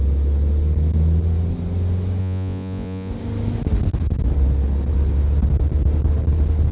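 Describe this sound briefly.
Willys Jeep's L134 four-cylinder engine accelerating hard, climbing in pitch through the gears.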